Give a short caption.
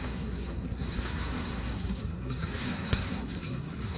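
Hands kneading raw ground beef meatloaf mix in a glass bowl: rhythmic wet squelching, with a few sharp clinks against the glass.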